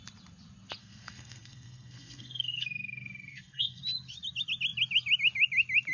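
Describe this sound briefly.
Common iora (sirtu) calls: several separate bursts of fast, evenly repeated sharp notes.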